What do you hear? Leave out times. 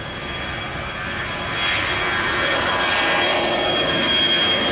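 Twin-engine jet airliner climbing out after takeoff and passing overhead.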